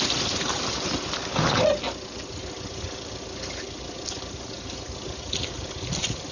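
A small hatchback car driving away along a muddy track, its engine sound fading, with a short louder surge about two seconds in, then faint and steady.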